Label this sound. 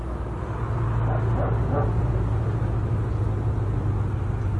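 dog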